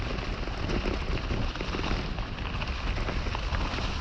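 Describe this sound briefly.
Mountain bike riding over a dry, leaf-covered dirt trail: a steady crackling hiss of tyres on leaves and dirt, with clicks and rattles from the bike and wind on the microphone.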